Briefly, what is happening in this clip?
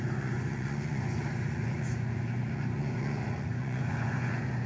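Metra MP36PH-3S diesel-electric locomotive's prime mover running hard under power, a steady low throbbing drone, as it shoves its commuter train away from the platform.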